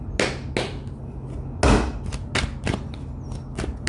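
A tarot deck being shuffled and handled: separate sharp snaps and taps of the cards, three strong ones in the first two seconds, the loudest about two seconds in, then a patter of lighter ticks.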